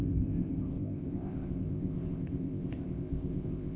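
Steady low rumble of an airliner's cabin in flight, heard from a window seat.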